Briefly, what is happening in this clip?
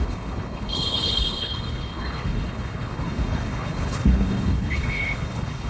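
Steady low outdoor rumble.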